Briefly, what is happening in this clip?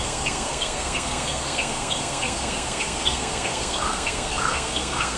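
Birds chirping.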